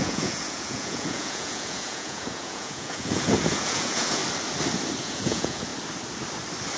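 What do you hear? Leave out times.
Sea surf: waves breaking and washing up the shore.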